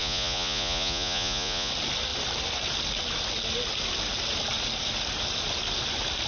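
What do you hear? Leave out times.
Steady rushing of running water, an even hiss with no beat or tune, under faint voices of people talking.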